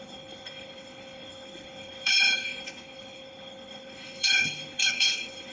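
Metal spoon and fork clinking against a ceramic plate. There is one sharp clink a little over one and a half seconds in and three more close together near the end, each ringing briefly, over a faint steady hum.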